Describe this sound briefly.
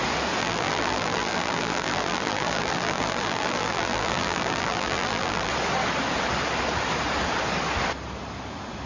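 Mountain creek running high, rushing and splashing over rocks in small cascades: a steady, loud rush of water.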